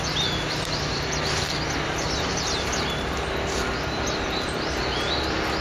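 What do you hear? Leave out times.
A mixed flock of small songbirds calling among shrubs: many short, high chirps and thin call notes scattered throughout, over a steady background hum.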